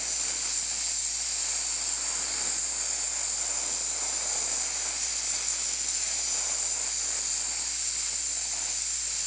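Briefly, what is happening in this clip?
Oxy-acetylene gas welding torch with a number 3 tip burning steadily: a continuous, even hiss of the flame. The tip is turned up hot to heat relatively thick steel before a puddle is started.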